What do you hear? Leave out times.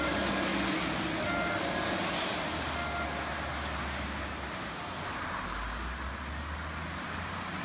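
Heavy diesel engines of construction machinery running, their pitch shifting up and down as they work.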